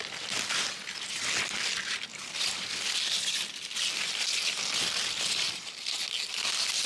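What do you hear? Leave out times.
Leafy greens being picked by hand close to the microphone.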